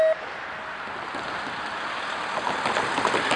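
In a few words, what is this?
crossing bell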